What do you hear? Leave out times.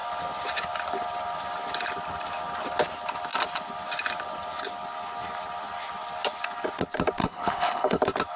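Pine slats and small wooden spacers being handled and laid onto a wooden crate: irregular light wood-on-wood knocks and clatters, some in quick clusters, over a steady hum.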